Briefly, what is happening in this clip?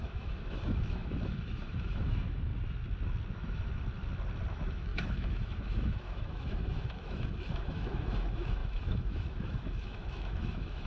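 Wind buffeting the microphone of a camera riding on a moving bicycle: a steady low rumble, with a few sharp clicks.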